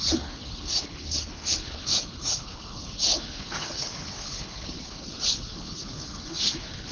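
Soft pastel being worked on paper by hand: about ten brief, faint, hissy swishes, irregularly spaced, most of them in the first three seconds and a couple more later.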